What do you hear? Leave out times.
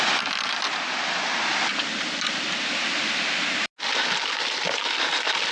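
Gravel bike tyres rolling over a loose, stony gravel track.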